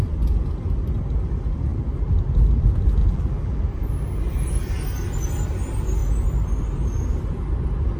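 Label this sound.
car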